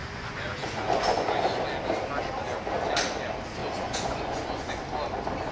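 Steady wind rumble on the microphone, with two sharp clicks about a second apart in the second half.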